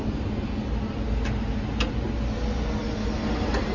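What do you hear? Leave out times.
Sharp clicks and knocks from a hinged boat hatch lid and its latch being opened and handled.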